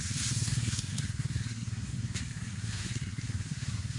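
A steady, low engine-like drone with a fast, even pulse, with a few faint clicks and rustles as mushrooms are handled and trimmed among the leaf litter.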